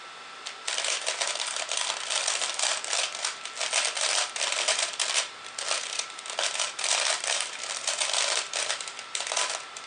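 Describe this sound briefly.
3x3 Rubik's cube being turned quickly by hand.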